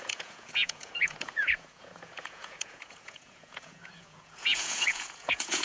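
Birds calling: short notes that glide up and down in pitch, in a cluster about half a second in and another near the end, over light crackles.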